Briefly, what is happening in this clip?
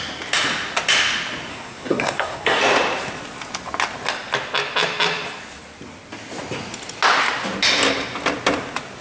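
Hand ratchet clicking in quick runs while valve cover bolts are backed out. Metal tools and loose bolts knock and rattle in between.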